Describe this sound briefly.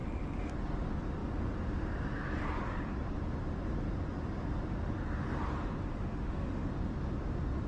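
Mercedes-Benz Actros L truck driving at steady speed, with a constant low engine and road rumble.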